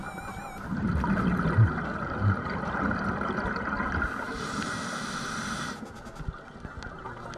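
Scuba diver breathing through a regulator, heard underwater: a bubbly exhale rumble, then a hissing inhale about four and a half seconds in.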